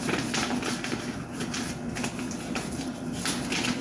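Scattered light clicks and rustling, with a faint steady hum underneath.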